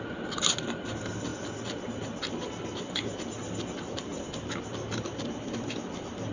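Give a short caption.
Close-miked eating of grilled chicken and kabsa rice: moist chewing with scattered sharp mouth clicks and smacks, and hands picking and tearing at the chicken.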